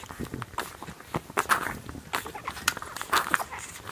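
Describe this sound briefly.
Two-week-old French bulldog puppies suckling at their mother's teats: a run of quick, irregular wet smacking and clicking sounds.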